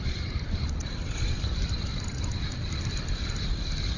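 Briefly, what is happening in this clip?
Shimano Sahara 4000XG spinning reel whining steadily as line is reeled in against a hooked fish, with heavy wind buffeting the microphone.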